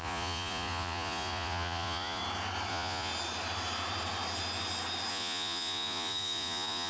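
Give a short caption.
BAe Hawk jet trainer's turbofan running on the ground: a steady rushing noise with a high-pitched whine that slowly rises in pitch.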